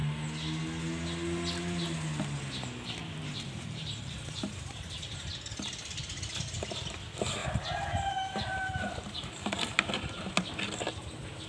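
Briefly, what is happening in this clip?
Farm-animal calls.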